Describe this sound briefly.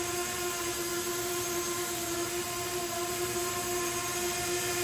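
SJRC F11 4K Pro quadcopter hovering close by: a loud, steady whine from its brushless motors and propellers, holding an even pitch with slight wavers.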